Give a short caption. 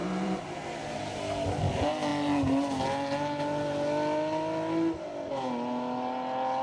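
BMW M635CSi's straight-six engine at full throttle, its pitch climbing through the revs and dropping back at each gear change.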